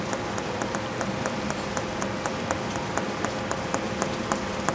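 Light, rhythmic tapping on glass, about three taps a second, over a steady hum.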